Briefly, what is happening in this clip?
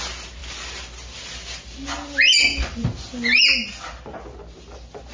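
African grey parrot whistling and calling.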